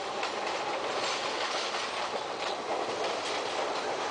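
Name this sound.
subway train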